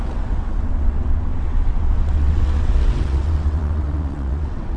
Binckhorst, Laak, The Netherlands - Policemen training at car park
Binckhorst.
Students of the police academy of the Hague which is located at Wegastraat 44 practice how to arrest suspects on a car park around the corner of their academy.
Recorded with two DPA 4060's and a Zoom H4 recorder.
Pegasusstraat, Laak, The Netherlands